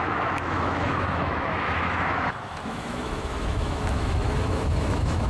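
Car driving on a highway: steady road and tyre noise that drops suddenly about two and a half seconds in, then a low rumble that builds again.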